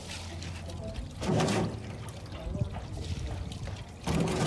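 Water pouring and trickling off a large metal strainer ladle as cooked rice is scooped from its cooking water and drained, with two louder splashing pours, about one and a half seconds in and near the end.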